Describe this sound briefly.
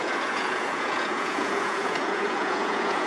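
Heavy dump truck engines running as a raised tipper body unloads dirt.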